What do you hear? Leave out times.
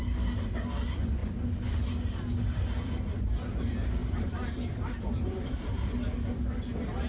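Snowdon Mountain Railway rack steam locomotive pushing its carriage uphill, heard from inside the carriage: a loud, steady low rumble with a faint regular beat from the working engine.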